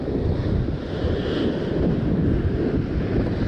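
Wind buffeting the microphone over ocean surf washing against the rocks, with a brief rise in hissing spray about a second in.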